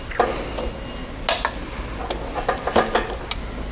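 A few faint, scattered clicks of hand wiring work: a wire stripper on low-voltage control wires and the wires being handled, with one sharper click about one and a half seconds in.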